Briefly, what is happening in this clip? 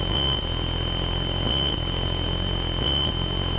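Cessna 162 Skycatcher's Continental O-200 four-cylinder engine and propeller droning steadily in flight, heard inside the cabin.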